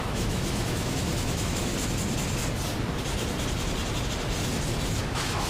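Black marker tip scratching across kraft paper in quick, repeated hatching strokes as a dark plane is shaded in; faint and continuous.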